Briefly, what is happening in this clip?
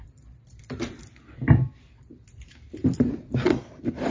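Irregular clicks, taps and rustles of objects being handled on a wooden table close to the microphone, including a smartphone being set upright in front of it.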